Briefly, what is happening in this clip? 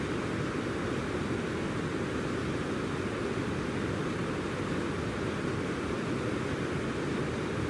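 Water spilling over a low dam spillway and churning into white water below: a loud, steady rushing.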